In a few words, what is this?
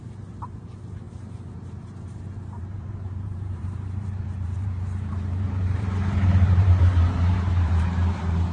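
chicken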